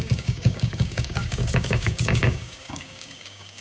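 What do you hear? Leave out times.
Plastic slotted spatula scraping and tapping quickly against a non-stick frying pan while pushing thin crepe batter in from the edges.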